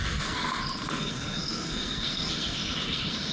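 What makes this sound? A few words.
bird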